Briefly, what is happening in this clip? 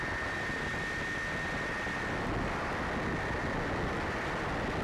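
Supercharged 572 cubic-inch Sainty quad-cam V8 in a ski boat running steadily underway, heard loud from on board, with a steady high tone running through it.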